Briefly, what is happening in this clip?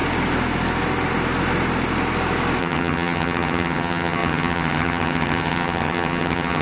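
Erkunt Kısmet 55e B orchard tractor's diesel engine running under load, pulling a nine-tine chisel plough.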